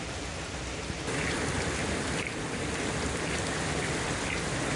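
Heavy rain falling steadily, a dense even hiss of rain on surfaces, growing a little louder about a second in.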